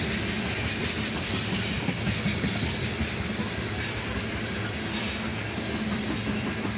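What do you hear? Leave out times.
Tank cars of a long freight train rolling past close by: a steady rumble of wheels on rail with clickety-clack over the rail joints and some wheel squeal.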